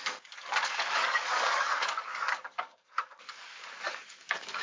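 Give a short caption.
Hands working on the floor of a green wire-mesh box trap for lynx as it is set.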